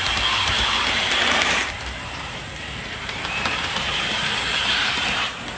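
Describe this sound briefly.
HO-scale model train (Rapido GO Transit F59PH locomotive with bilevel coaches) running on track, with a steady whine and rolling rattle.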